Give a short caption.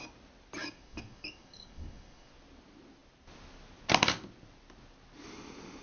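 Faulty supersonic wave drive focus motor in an Olympus Zuiko 12-60mm SWD lens, making short high-pitched bursts of noise as it focuses, in several quick runs.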